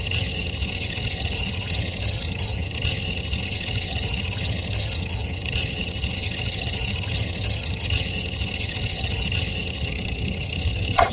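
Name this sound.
bench grinder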